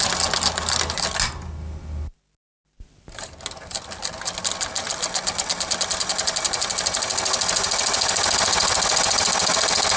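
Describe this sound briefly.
Super 8 film projector running: a fast, even mechanical clatter with hiss.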